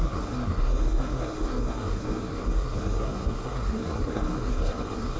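Steady engine and tyre noise of a car driving on a snow-covered road, heard inside the cabin, with a deep rumble and an even rush.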